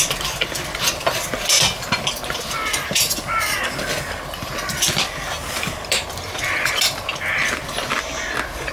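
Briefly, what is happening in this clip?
Metal cutlery clinking and scraping on a plate while eating, heard as scattered sharp clicks.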